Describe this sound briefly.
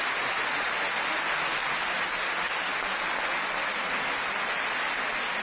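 Large audience applauding in a concert hall.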